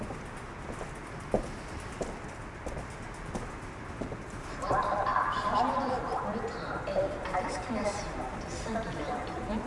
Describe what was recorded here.
Mons is a no-station. It's an horrible place, where construction works are engaged since years and years. Nothing is moving all around, like this would be a too complicate building. In this no man's land, some commuters take the train on the Christmas day. It's very quiet, as few people use a so maladjusted place.